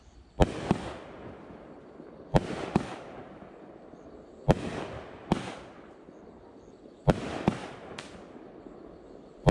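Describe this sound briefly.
Ghost Pepper 200 gram multi-shot firework cake firing.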